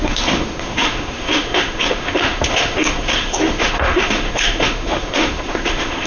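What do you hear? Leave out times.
People eating at close range: chewing and biting with many small irregular clicks from chopsticks and spoons on dishes.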